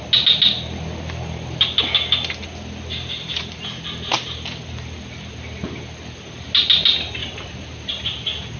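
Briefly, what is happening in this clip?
Steady high-pitched insect drone.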